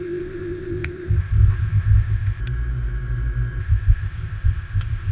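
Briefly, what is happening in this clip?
Light rail train standing at a station platform with a steady low hum from its equipment and a few light clicks.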